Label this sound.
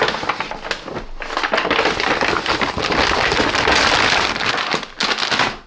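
paper packaging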